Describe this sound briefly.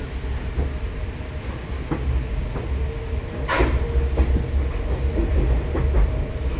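R46 subway train rolling into the station along the platform.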